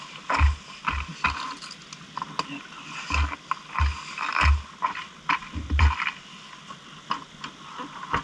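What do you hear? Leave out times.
Irregular clicks and knocks.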